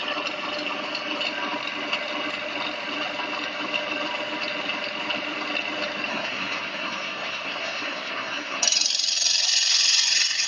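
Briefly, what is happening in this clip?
Stone CNC router's spindle motor running with a steady machine hum and whine.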